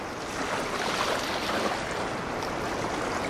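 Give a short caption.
Ocean surf: small waves breaking and washing up a beach.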